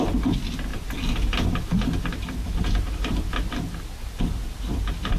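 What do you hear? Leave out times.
Irregular small clicks and taps of a screwdriver and hands working the hose clamp on the raw-water strainer's inlet hose, loosening it to disconnect the water inlet.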